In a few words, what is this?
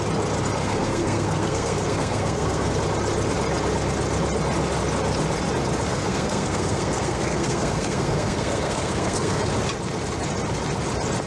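aircraft engine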